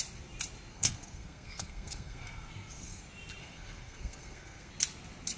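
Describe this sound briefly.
Bare feet slapping and splashing on a wet concrete floor as a small child jumps in shallow puddles.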